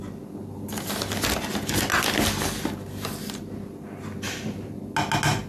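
Paper packet of custard powder rustling and crinkling as the powder is spooned and then poured out, with a few sharp taps just after four and a half seconds in, the loudest moment.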